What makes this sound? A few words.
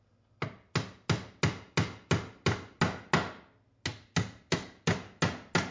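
hammer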